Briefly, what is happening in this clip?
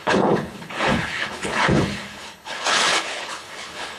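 Plywood floor panels being shifted and lifted: irregular wooden knocks, bumps and scrapes.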